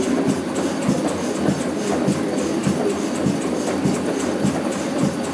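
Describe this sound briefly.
Miniature stationary beam engine running, its beam, linkages and flywheel making a steady rhythmic clatter of repeated knocks.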